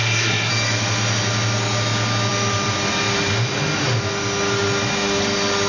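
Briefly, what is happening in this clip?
CNC router running and cutting wood: a steady machine drone with a low hum and grinding cutting noise.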